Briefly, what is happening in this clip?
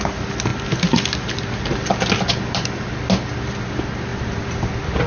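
Soft, scattered pattering and scratching of kittens' small paws and claws scrabbling over carpet and cloth, with a few sharper clicks.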